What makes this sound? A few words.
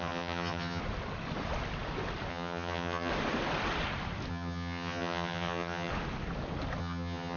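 waves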